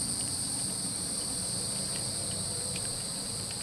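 Steady high-pitched chorus of insects, with a sharp click at the very start and a few faint small clicks from handling the camera mount and bolt.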